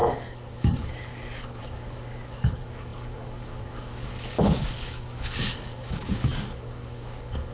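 Wooden rolling pin rolling out pie dough on a floured counter: soft rubbing with a few light knocks, the loudest about four and a half seconds in. A low steady hum underneath.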